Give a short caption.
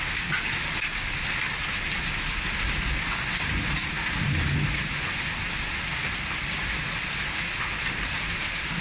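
Heavy rain pouring steadily.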